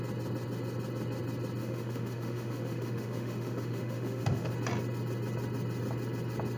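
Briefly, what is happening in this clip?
JFJ Easy Pro disc repair machine running a resurfacing cycle, its motor spinning the disc with a steady low hum over a rushing noise.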